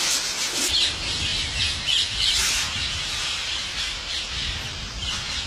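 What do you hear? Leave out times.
A large flock of wild parrots calling at once.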